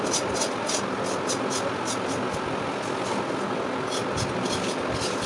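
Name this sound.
knife scraping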